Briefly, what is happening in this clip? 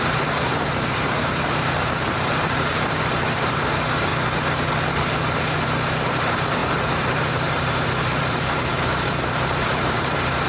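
Honda CTX700N's parallel-twin engine humming steadily at highway cruise, about 70 mph, under a constant rush of wind and tyre noise.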